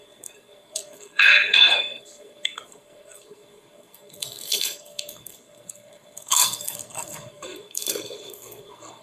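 Close-up eating sounds: fried dried round scad (daing na galunggong) being crunched and chewed by mouth, in sharp irregular crunches. The loudest pair of crunches comes about one and a half seconds in, with quieter ones later. A faint steady hum runs underneath.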